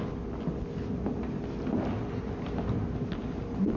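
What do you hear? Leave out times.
Scattered light knocks and clicks of handling and footsteps on a wooden stage floor, over a faint steady hum.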